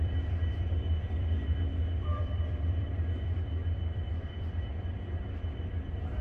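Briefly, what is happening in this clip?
Palace on Wheels luxury train pulling slowly out past the platform: a steady low rumble with a constant high whine over it.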